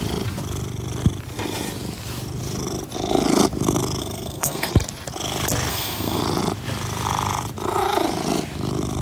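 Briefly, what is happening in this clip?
Domestic cat purring close up, the purr swelling and fading in a slow, uneven rhythm. A few sharp clicks cut through it.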